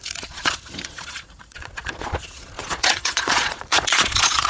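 Footsteps crunching on gravel, faint at first and then louder and quicker from about three seconds in.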